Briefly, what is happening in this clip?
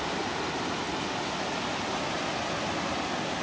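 River rapids rushing over a rocky ledge: a steady wash of water noise that grows louder as they are approached, holds steady.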